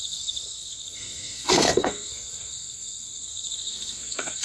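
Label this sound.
lighter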